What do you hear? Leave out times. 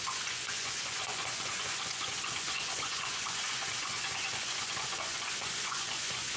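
Metal spoon stirring a thick gravy mixture of beef broth, brown gravy mix and cream of mushroom soup in a plastic measuring cup. It makes a steady run of small clicks and scrapes against the cup's sides.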